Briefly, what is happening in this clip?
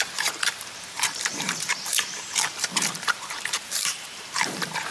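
Giant pandas crunching and chewing raw carrots.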